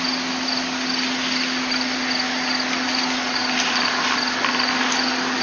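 A cricket chirping steadily, about three evenly spaced high chirps a second, over a steady low hum.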